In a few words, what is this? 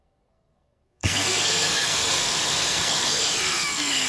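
vacuum cleaner motor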